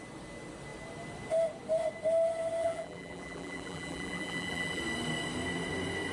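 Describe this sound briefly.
Southern electric multiple unit accelerating away, its traction motors giving a whine that rises steadily in pitch as it gathers speed.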